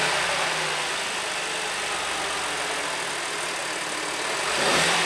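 2013 Audi S4's supercharged 3.0-litre V6 idling steadily just after catching on a cold start. There is no timing chain slap from the rear, which the owner takes to mean the chain tensioners are probably in good shape.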